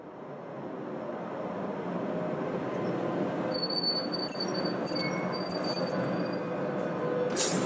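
Tram running on its rails, heard from inside the car: a steady rumble, with high-pitched squealing of the steel wheels from about three and a half seconds in. Near the end a short sharp rush as another tram passes close alongside.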